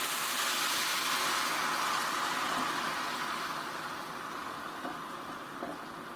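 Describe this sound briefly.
A spatula stirs and scrapes toasted rice and wild asparagus in a nonstick pan, in two spells of quick clicks.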